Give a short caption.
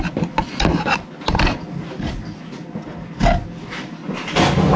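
Scattered knocks and clatters of things being handled and set down in a workshop.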